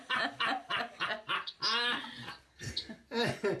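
Laughter: a run of short, breathy chuckles with a brief voiced laugh about two seconds in.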